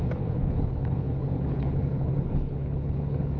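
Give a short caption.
Diesel railcar running at speed, heard from inside the passenger cabin: a steady engine drone with wheel-on-rail rumble.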